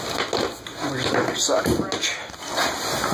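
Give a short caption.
Scattered metallic clinks and knocks as the 60-pound flywheel of a Ford Model A engine is worked loose and eased off the crankshaft by hand.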